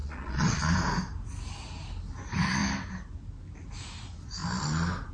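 A flat-faced cat breathing audibly with a snuffly, snore-like sound: three louder breaths about two seconds apart, with fainter breaths between. The cat is winded from chasing a laser pointer.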